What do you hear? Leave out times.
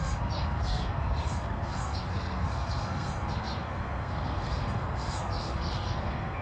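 Small birds chirping busily in many short, high, repeated notes, over a steady low rumble.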